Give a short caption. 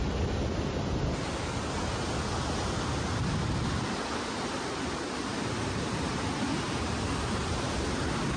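Koshi River floodwater rushing and churning past the barrage piers and through the open sluice gates: a steady, loud wash of turbulent water with an uneven low rumble beneath.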